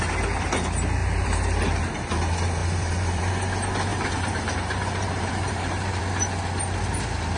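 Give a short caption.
Heavy diesel engines of a bulldozer and dump trucks running continuously, with the engine note shifting up and down a few times.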